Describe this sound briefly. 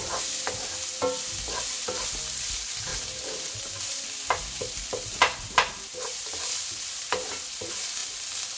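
Chopped vegetables sizzling in olive oil in a non-stick frying pan while being stir-fried with a wooden spatula, which clicks and scrapes against the pan again and again.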